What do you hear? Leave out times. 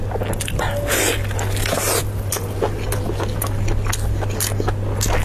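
Close-miked eating: biting, tearing and chewing sauce-coated beef ribs, a dense run of small mouth clicks and crunches throughout, over a steady low hum.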